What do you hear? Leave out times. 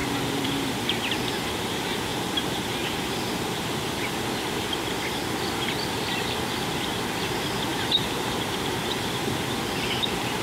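Small birds chirping in short, scattered calls over a steady low hiss of outdoor ambience, with a few louder sharp notes standing out now and then.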